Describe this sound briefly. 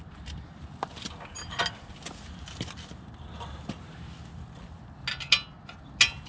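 Metal tools and brake parts clicking and clanking during a front brake rotor and pad replacement, with runs of quick ratcheting clicks.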